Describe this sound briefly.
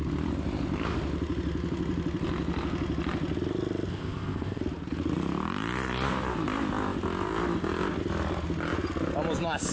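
Dirt bike engine running on a rough forest trail, its pitch rising and falling as the throttle is worked up and down.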